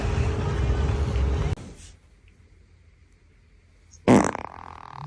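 A single loud fart about four seconds in: a sharp burst trailing into a short buzz. Before it, for the first two seconds, there is a steady low rushing of wind on the microphone, which stops abruptly.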